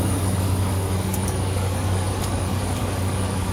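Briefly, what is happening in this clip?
Cessna 208 Caravan floatplane's turboprop engine and propeller running steadily at climb power, heard from inside the cabin as a loud, even drone.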